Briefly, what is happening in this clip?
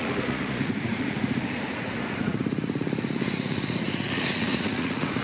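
Road traffic: cars and motorcycles passing steadily.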